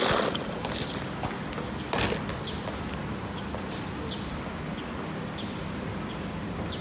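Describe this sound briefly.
Footsteps of a person walking on pavement, heard as faint, fairly regular ticks over a steady street background.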